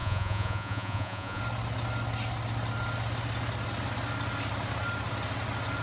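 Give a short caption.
Pierce fire engine's diesel engine running as the truck reverses, its back-up alarm beeping steadily.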